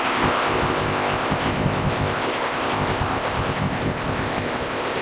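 Taughannock Falls swollen by flash flooding: a loud, steady rush of floodwater pouring down the falls and churning over the rocks below.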